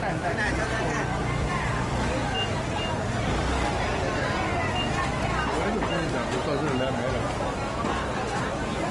Ln., Minxiang St., Zhonghe Dist., New Taipei City - Walking in the traditional market
Walking in the traditional market, Traffic Sound
Zoom H4n